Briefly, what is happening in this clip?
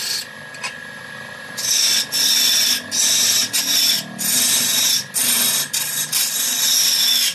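Woodturning on a lathe: a turning tool scraping against the spinning wood in many short passes with brief gaps between them.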